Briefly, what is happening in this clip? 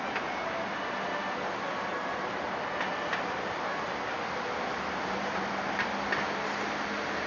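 Steady road-traffic noise heard from a road bridge, with a few short, sharp clicks scattered through it.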